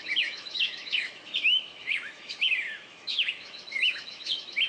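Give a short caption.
A dense chorus of songbirds, with many short chirps and trills overlapping one another.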